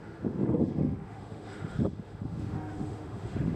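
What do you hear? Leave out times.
Electric motor and propeller of a Dynam Beaver RC model plane flying overhead: a faint, steady whine.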